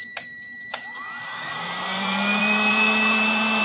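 A Total electric heat gun clicks on about a second in. Its fan motor spins up with a rising whine, then blows steadily as it heats an oven thermostat to test that the thermostat opens. Near the end it clicks off and starts winding down, and a multimeter's high continuity beep is heard in the first second.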